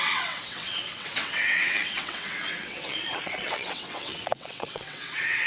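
Bird-market chatter: many caged birds chirping and calling at once, with a few sharp clicks from a wire cage being handled about four seconds in.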